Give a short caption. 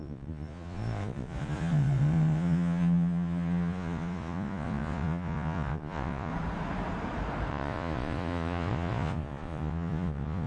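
Bentley Continental GT accelerating away.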